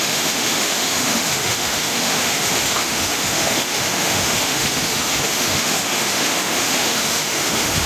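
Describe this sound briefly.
Very heavy rain pelting a corrugated metal roof and pouring off its edge: a dense, steady hiss that does not let up.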